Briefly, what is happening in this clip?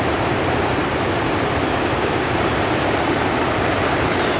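Rushing river current running fast over rocks, a steady hiss of moving water.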